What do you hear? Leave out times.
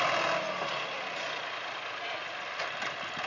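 John Deere tractor's diesel engine working under load as it pushes soil with its front blade.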